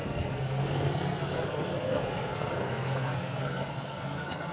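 Hi-rail pickup truck riding the rails past, its engine running with a steady low drone over the rumble of its wheels on the track.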